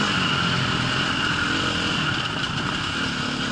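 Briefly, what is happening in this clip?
Dirt bike engine on the move.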